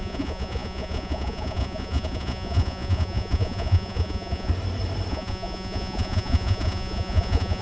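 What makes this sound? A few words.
diesel locomotive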